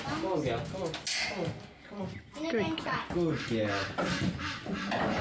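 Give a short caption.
Indistinct voices talking, too unclear for the words to be made out.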